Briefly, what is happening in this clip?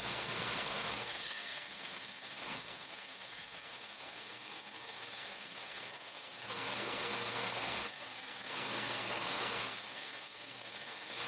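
Small bench belt grinder running, its sanding belt grinding a neck knife's epoxied handle.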